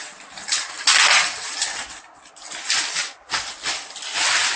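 Clear plastic packaging rustling and crinkling as it is cut and pulled open by hand, in irregular bursts, the loudest about a second in.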